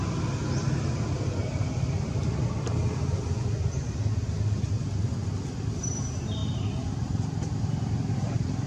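Steady low outdoor rumble, like distant traffic, with a few short high chirps or squeaks every couple of seconds.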